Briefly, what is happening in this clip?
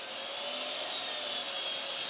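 Bosch sliding mitre saw: the motor spins up with a rising whine.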